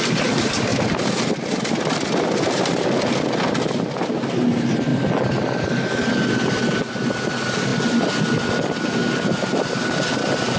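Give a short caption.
Snowmobiles running at speed over snow-covered ice, with a steady high whine over a rushing wind noise on the microphone.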